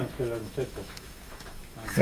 Stari Grad, old crafts - the oldest shoemaker in town
Mice Cesareo in his workshop, demonstrating his tools
Croatia, 28 August